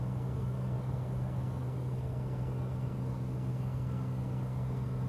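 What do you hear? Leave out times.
Steady drone of a SOCATA TB20's six-cylinder Lycoming engine and propeller in cruise flight, heard inside the cabin: one strong low hum with overtones, holding even throughout.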